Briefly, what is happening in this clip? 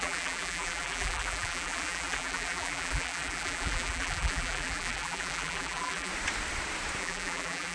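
Steady hiss of water.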